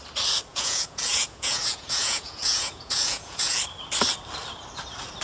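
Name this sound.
spray can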